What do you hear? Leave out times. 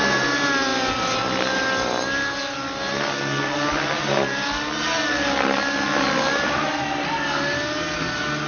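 Nitro glow-engined Outrage Velocity radio-controlled helicopter in aerobatic flight: the engine and rotor whine keep rising and falling in pitch as the model swoops and climbs.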